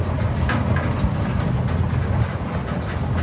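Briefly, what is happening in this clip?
A utility vehicle's engine running steadily as it tows a metal big-cat transport cage along a bumpy dirt track, with frequent rattles and clanks of loose metal throughout.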